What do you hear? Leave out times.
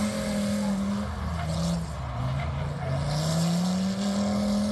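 Drift car engine held at high revs.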